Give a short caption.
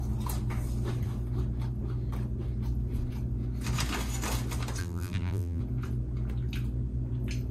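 A person chewing and biting food close to the microphone.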